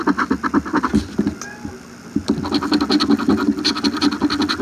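A coin scraping the coating off a scratch-off lottery ticket in quick, rapid back-and-forth strokes, with a short pause about two seconds in.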